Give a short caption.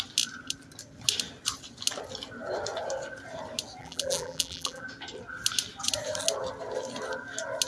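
A dog chewing and smacking on chicken slices: a rapid, irregular run of small wet clicks. A steady low hum and muffled mid-pitched sounds lie beneath it.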